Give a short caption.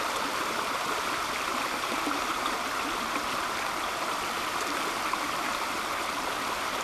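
Shallow, low-running creek flowing over rocks.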